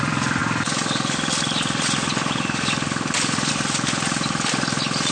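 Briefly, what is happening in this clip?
Cucumber plants being handled: leaves rustling, with sharp clicks and snaps as fruit is picked, over a steady low hum.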